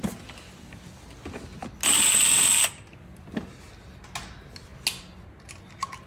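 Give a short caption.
Hard plastic parts of a children's ride-on toy car being pried and handled.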